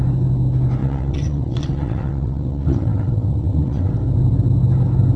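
Steady low motor-like hum, with a few faint short scrapes over it.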